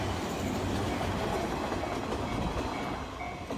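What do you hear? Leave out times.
A level-crossing bell rings in steady, evenly spaced strokes.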